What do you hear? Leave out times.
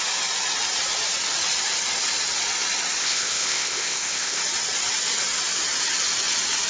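Pressurised fire-protection piping venting: a loud steady hiss of escaping pressure with a faint whistle.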